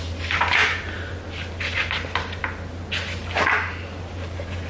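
Pages of a paper planner being turned and handled: a few short, sharp paper rustles, the loudest about a second in and again about three and a half seconds in, over a steady low hum.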